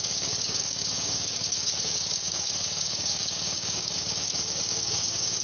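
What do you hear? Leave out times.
Engine-driven maize sheller-thresher running under load, shelling cobs: a steady engine hum under a constant high rattle and rush of cobs and grain through the drum.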